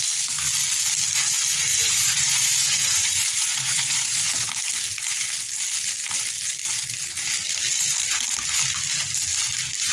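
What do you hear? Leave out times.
A ball of dry sand and cement being crumbled between the fingers, its grains falling onto a plastic sheet: a dense, steady crackling hiss of fine grit.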